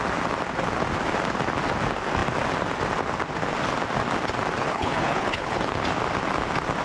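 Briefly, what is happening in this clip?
Steady heavy rain falling, a dense, unbroken patter of drops.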